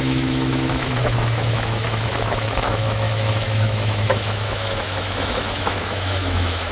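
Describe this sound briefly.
Outboard motor driving a wooden fishing canoe at speed, with wind and water rushing past.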